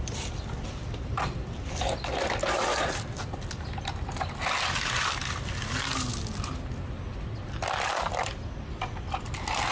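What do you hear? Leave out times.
Small gravel stones being scraped up by a red plastic toy bulldozer's blade and tipped into a plastic toy dump truck's bed.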